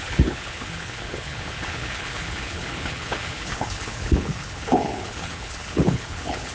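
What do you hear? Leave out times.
Beef steaks sizzling steadily on a hot griddle, under a string of short gulps as a mug of beer is drunk down.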